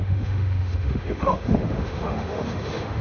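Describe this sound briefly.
A boat's engine running with a steady low hum as the boat moves through the water, while wind buffets the microphone in gusts.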